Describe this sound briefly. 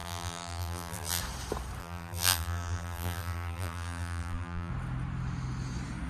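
Footsteps crunching through dry, cut plant stalks and stubble, with irregular crackles and snaps of breaking dry stems.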